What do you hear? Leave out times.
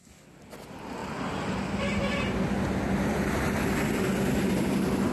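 A motor vehicle running.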